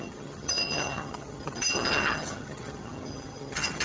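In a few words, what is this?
ammunition links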